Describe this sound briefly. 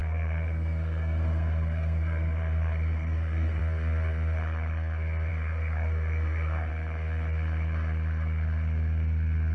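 Electric pressure washer running, its motor and pump giving a steady low hum with a hiss of water spray from the lance as it washes a car's bodywork.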